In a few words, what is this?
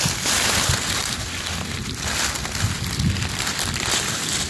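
dry leaves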